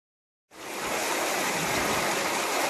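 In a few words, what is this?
running water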